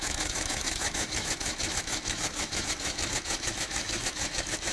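Friden square-root automatic electromechanical calculator running an automatic division: a fast, even mechanical clatter of its motor-driven works, about eight strokes a second, that cuts off suddenly at the end as the division finishes.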